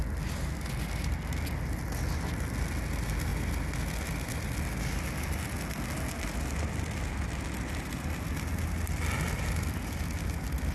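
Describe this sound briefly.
Dry twigs and branches burning in a metal drum.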